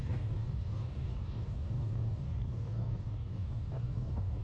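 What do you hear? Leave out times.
Steady low rumble of riding a bicycle along a concrete path, picked up by the rider's own camera, with no break in its level.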